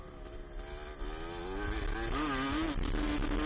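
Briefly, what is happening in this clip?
Dirt bike engine heard up close from the bike itself, revving up and dropping back again and again as the throttle opens and closes through the turns and straights.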